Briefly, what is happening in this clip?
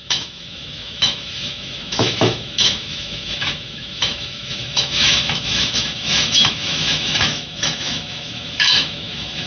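Oily flour pastry dough being mixed and kneaded by hand in a stainless steel bowl: irregular soft scraping and clicking of hand and dough against the metal.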